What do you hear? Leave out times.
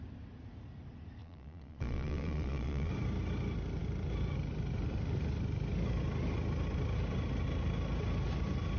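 Steady low rumble.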